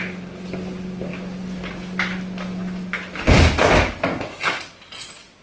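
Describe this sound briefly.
A front door being handled.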